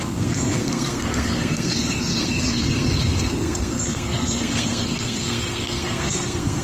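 Footsteps on an asphalt road: slide sandals scuffing and patting as a person walks a German shepherd on a leash, a scatter of light clicks and taps.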